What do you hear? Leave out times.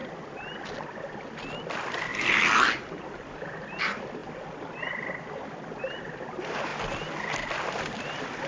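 Frogs calling at night.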